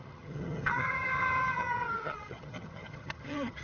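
Strong wind buffeting the microphone. Over it comes one long high-pitched vocal squeal that falls slightly in pitch and lasts about a second and a half, then a few short vocal sounds.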